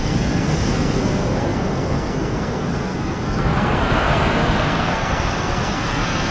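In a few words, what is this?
ocean waves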